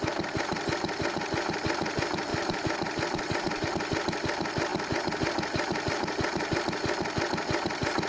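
Lister D single-cylinder stationary engine running steadily on its own, an even chuff of exhaust beats about five times a second.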